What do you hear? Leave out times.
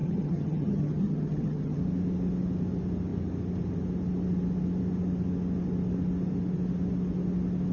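Aircraft engines droning steadily in flight, heard from inside the passenger cabin: one unchanging low hum over a rushing noise.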